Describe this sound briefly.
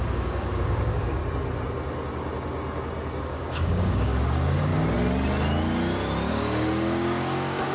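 5.3-liter LS V8 in a Nissan S13 240SX running on a chassis dyno: it holds a steady speed.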